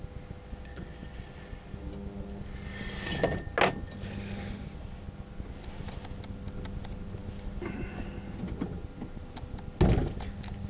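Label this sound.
potter's wheel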